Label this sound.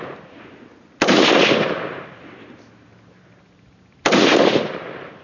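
rifle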